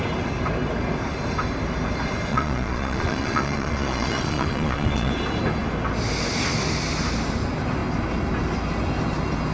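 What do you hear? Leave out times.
Passenger train rolling slowly past at close range, with wheels clicking over the rail joints and squealing on the rails.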